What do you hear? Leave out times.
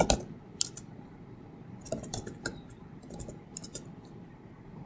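Typing on a computer keyboard: keystrokes in short irregular bursts.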